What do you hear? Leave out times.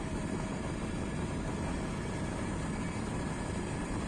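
BMW M52TU straight-six engine running at a steady idle, heard close up in the engine bay.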